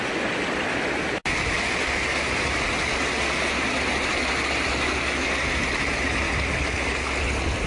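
Shallow stream running over and between the rocks of a stone stepping-stone crossing: a steady rush of water. It breaks off for a moment about one and a half seconds in and comes back louder.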